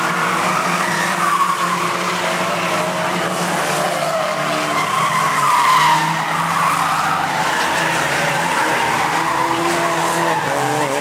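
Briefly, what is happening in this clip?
A pack of banger-racing saloon cars running together around an oval track, several engines revving and overlapping at once, with tyres squealing and skidding through the corners.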